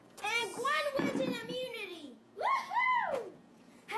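A child's voice making high, sliding squeals with no words, two of them rising and falling near the end, and a single thump about a second in.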